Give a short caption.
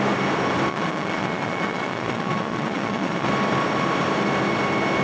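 Steady drone of a ship's engine-room machinery, with a constant high-pitched whine running through it.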